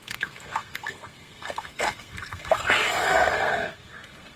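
Water splashing and trickling as a man scoops pond water in his cupped hands and splashes it over his face, with a longer, louder splash about three seconds in.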